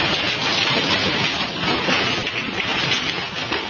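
Storm noise: heavy wind-driven rain and strong wind, a loud, steady rush.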